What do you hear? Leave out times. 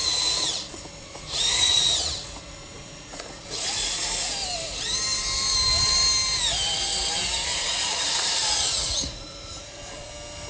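Remote-controlled scale model Liebherr LR 632 crawler loader with Leimbach hydraulics.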